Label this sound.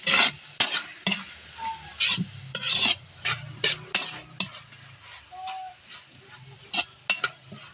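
stir-frying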